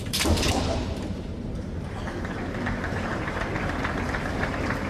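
Kendo attack: a sudden sharp crack of bamboo shinai and a stamp on the wooden floor, fading within about half a second. From about two seconds in, a dense patter of many small clicks builds and holds.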